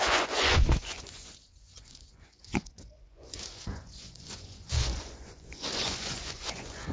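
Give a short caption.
Handling noise of a phone being moved about and rubbing against clothing and a book.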